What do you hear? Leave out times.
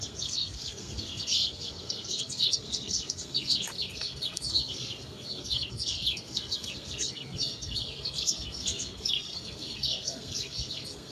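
A dense chorus of many small birds chirping continuously, short high chirps overlapping without a break.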